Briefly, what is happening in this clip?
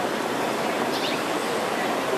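Outdoor street ambience.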